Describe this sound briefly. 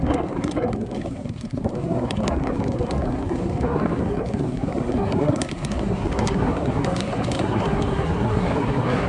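Wind rushing over the microphone of a bicycle coasting downhill, mixed with tyre-on-asphalt rumble, a steady low noise with a few scattered clicks and rattles.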